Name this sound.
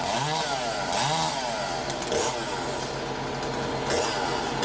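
chainsaw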